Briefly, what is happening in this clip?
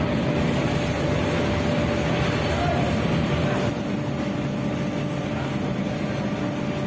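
Steady mechanical drone with a constant hum running under it.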